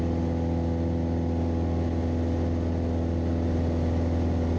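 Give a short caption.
Cessna 172N's four-cylinder Lycoming engine and propeller droning steadily at takeoff power through the takeoff roll and climb-out, heard from inside the cabin.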